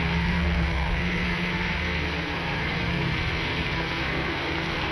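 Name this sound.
quadcopter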